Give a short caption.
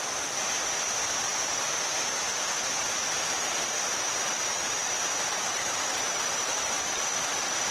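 Steady sizzling hiss of pork, onion and egg frying on a fire-heated stone.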